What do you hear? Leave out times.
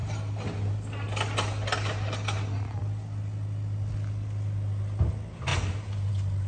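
Small tracked excavator's engine running with a steady low hum.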